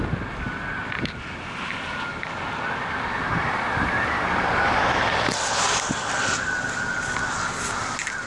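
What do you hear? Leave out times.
Strong, gusty storm wind buffeting the microphone.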